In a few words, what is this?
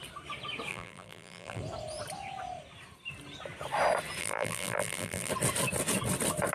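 grinding stone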